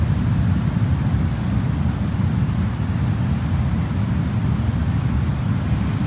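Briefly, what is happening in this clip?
Wind buffeting the microphone: a steady low rumble under an even hiss.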